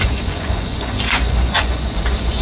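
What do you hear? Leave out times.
Kitchen knife slicing a red onion on a plastic cutting board.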